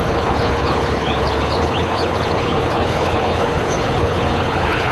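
Steady low engine hum of utility bucket trucks idling at a power line repair, with a few faint high bird chirps in the first couple of seconds.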